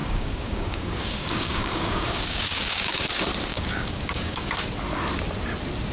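Dry reed stems rustling and crackling as a small fish is landed among them and picked up by hand, loudest about halfway through, followed by a few sharp clicks.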